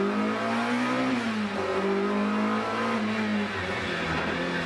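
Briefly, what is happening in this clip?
BMW E30 M3 2.5 Group A race car's four-cylinder engine heard from inside the cabin, running hard up a mountain hillclimb.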